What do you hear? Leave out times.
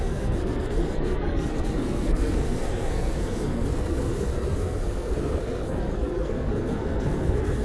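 Snowstorm wind: a steady low rush with faint whistling tones that slowly rise and fall.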